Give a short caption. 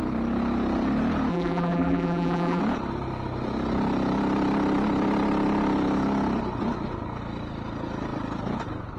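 Off-road vehicle engine running while driving a dirt desert trail, loud throughout, swelling and easing off several times as the throttle opens and closes.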